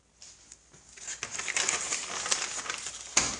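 Irregular rustling and crinkling as a border collie puppy shifts about on the blanket and tray of its wire crate, starting about a second in, with one sharp knock about three and a half seconds in.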